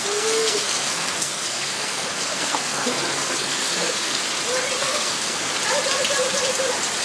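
Steady rain falling on wet tiled paving, with water streaming off the edge of a hedge planter.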